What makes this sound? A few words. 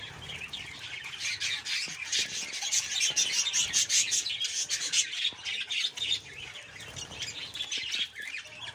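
budgie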